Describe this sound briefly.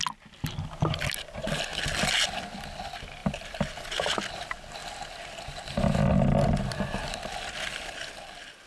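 Water sloshing and splashing right at the microphone of a camera at the lake's surface.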